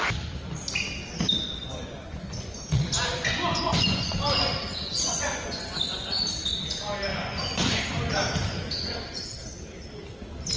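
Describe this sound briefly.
Indoor volleyball play in a large gym.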